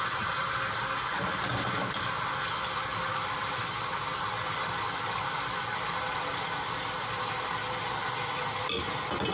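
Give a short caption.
Marinated pork tipped into a wok with a couple of sharp knocks.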